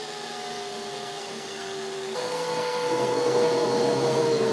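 Cordless drill running a sharp 4 mm bit into the van's metal chassis, its motor giving a steady whine. About halfway through, the whine steps up in pitch and gets louder.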